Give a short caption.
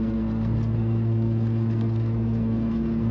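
Kubota 725 riding mower's gasoline engine running steadily at working speed as the mower drives over grass, a strong, even engine hum with a few brief dips.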